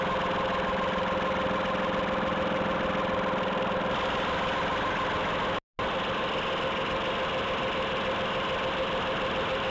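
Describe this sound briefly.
Automatic pocket tissue machine running steadily: a dense, loud mechanical noise with a steady whine held throughout.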